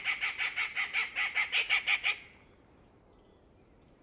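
Rufous treepie calling: a rapid series of repeated notes, about five a second, that stops about two and a half seconds in.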